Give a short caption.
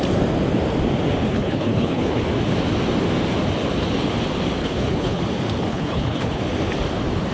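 Surf washing over a rocky shore with wind buffeting the microphone.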